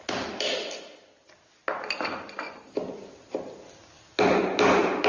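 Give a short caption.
Mallet striking a chisel chopping into walnut.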